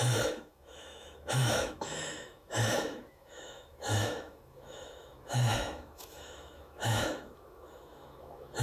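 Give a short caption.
A person's sharp, breathy inhalations or gasps, about a dozen in a row.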